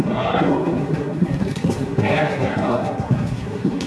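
Hoofbeats of a horse cantering over a small jump on soft indoor-arena footing: irregular dull knocks as it takes off, lands and canters away.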